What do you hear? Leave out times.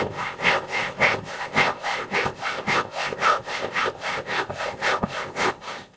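Handsaw cutting through a cedar board of an old patio table, in quick, steady back-and-forth strokes with a few brief pauses.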